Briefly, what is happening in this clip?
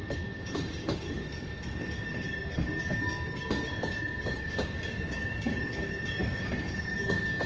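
Freight train of tank cars rolling past: a steady low rolling noise with wheels clicking over the rail joints.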